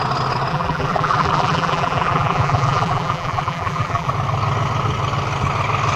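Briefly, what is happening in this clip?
English Electric Class 50 diesel locomotive, with its 16-cylinder engine, hauling coaches slowly towards the listener. The steady engine note grows steadily louder as it draws nearer.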